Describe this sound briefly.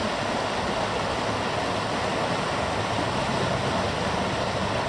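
Shallow river rushing over rocky riffles: a steady, even rush of water.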